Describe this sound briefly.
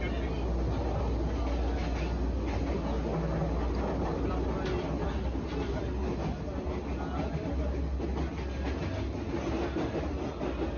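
Steady running noise of an S14 diesel multiple unit heard from inside a passenger carriage: a deep, continuous low drone under a dense rattling wash, with background voices.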